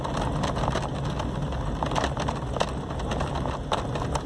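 Car driving on an unpaved dirt road, heard from inside the cabin: the engine hums steadily while scattered short knocks and rattles come as the car rides over the rough surface.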